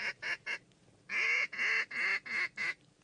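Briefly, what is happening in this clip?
Duck call blown in quick, evenly spaced quacks: a softer, faster run of chatter.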